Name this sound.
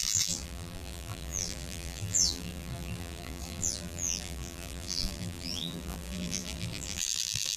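songbird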